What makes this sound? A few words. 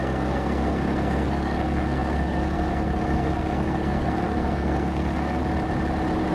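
go-kart engine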